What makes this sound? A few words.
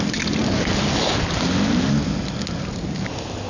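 off-road vehicle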